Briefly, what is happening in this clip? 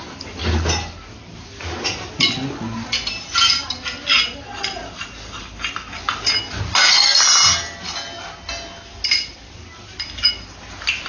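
Brass kitchen utensils clinking and knocking together as they are handled and set down.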